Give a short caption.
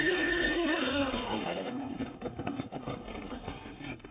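Electric ducted fan of a radio-controlled model jet, a BAE Hawk, whining at a steady high pitch over a rushing airflow.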